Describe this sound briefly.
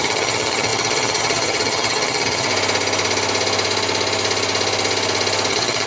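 Diesel injector test bench running a CAT C7/C9 HEUI injector test at 12 MPa oil pressure: the injector fires in a rapid, even ticking over the bench's motor and pump.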